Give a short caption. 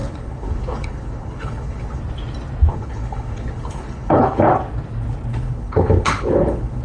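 Jindo dog eating fish scraps off a glazed ceramic plate: irregular clicks, knocks and scrapes of its mouth against the plate.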